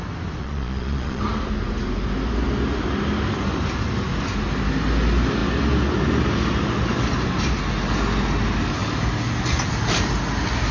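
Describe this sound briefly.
A 71-623-02 (KTM-23) low-floor tram running on its rails, a rumble with sharp clicks and knocks from the wheels over the track.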